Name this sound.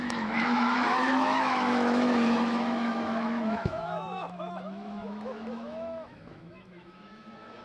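rally car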